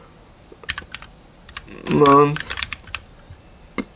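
Computer keyboard typing in short runs of keystrokes, with a brief wordless vocal sound, like an 'mm' or 'euh', a little past the middle, the loudest moment.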